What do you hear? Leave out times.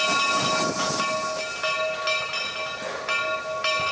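Baldwin steam locomotive heard from its cab while running: steam hiss and the clatter of wheels on rail.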